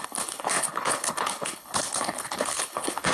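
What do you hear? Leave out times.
A Lunchly snack kit's packaging being opened: irregular crinkling and crackling with a few sharper clicks, louder later on.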